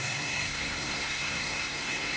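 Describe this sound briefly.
Small steam locomotive standing and hissing steam steadily, with a low hum beneath.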